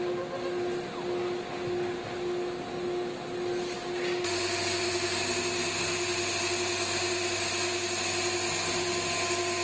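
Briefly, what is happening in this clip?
AXYZ 7012 CNC router running with its spindle working a sheet on the table: a steady machine whine with a pulsing tone.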